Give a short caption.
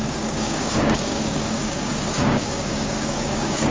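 Spray gun on a 5-axis CNC spray-painting machine hissing as it atomises paint onto a wooden door.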